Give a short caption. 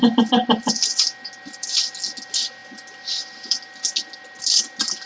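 Plastic wrapping on a rolled canvas being slit with a small hand-held safety cutter and crinkling as the roll is handled: scattered short rustles and scrapes.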